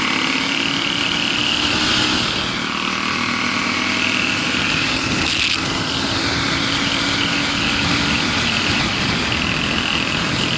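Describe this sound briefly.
Motorcycle engine running at road speed, heard from the rider's own bike with heavy wind rush over the microphone.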